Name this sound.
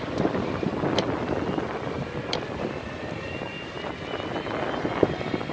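wind noise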